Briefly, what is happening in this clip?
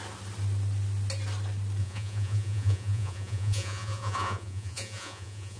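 A metal spatula stirring tomato masala in an aluminium kadhai, scraping and clinking against the pan while the masala sizzles. A low steady hum starts and stops several times.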